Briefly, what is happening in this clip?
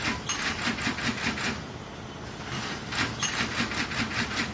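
Twin-head semi-automatic carton stitcher running.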